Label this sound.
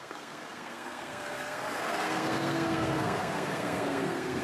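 SUV engine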